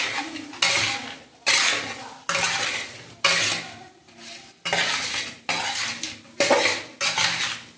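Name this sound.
spatula and bowl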